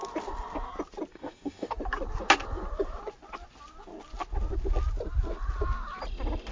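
Hens clucking inside a chicken tractor pen at feeding, with a sharp tap about two and a half seconds in.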